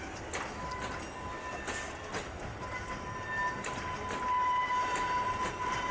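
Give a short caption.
Train of DB Cargo Polska dump wagons rolling slowly past.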